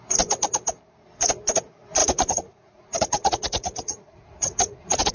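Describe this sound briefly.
Fledgling northern cardinal giving quick, sharp, high-pitched chip calls in short bursts of several notes each, the begging calls of a young bird waiting to be fed.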